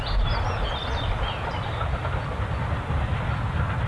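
Distant steam train with two locomotives running along the line: a steady rumble of engines and wheels on rail. Birds chirp over it in the first second or so.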